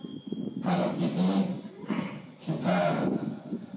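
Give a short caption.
A man's voice reciting a prayer aloud in three drawn-out phrases, with short pauses between them.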